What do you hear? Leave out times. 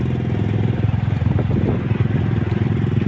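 A small engine running steadily close by at an even speed, with a fast, regular pulse and no revving.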